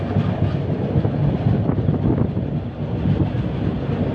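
Moving train heard from inside the coach: a steady, loud rumble of the wheels running on the rails.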